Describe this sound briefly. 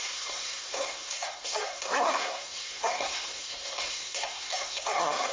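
Masala of onion, ginger-garlic paste and spices frying in mustard oil in an aluminium pressure cooker, sizzling steadily while a steel spatula stirs and scrapes the pot's base in repeated strokes. This is the bhuna stage, the masala being sautéed until the oil separates.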